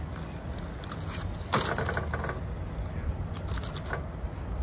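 Aluminium foil packet crinkling and rustling as it is turned over and pressed down on a grill, with small taps and a louder crinkle about two seconds in. A steady low hum runs underneath.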